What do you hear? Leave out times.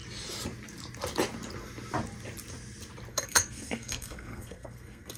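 Eating by hand at close range: soft, wet chewing and mouth noises and the squish of fingers working soft dhido, with scattered small clicks.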